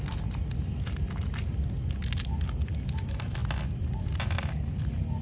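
Scattered light clicks and scrapes as gloved hands handle a steel concealed cabinet hinge and small screws on a plywood door, setting the hinge into its drilled cup hole.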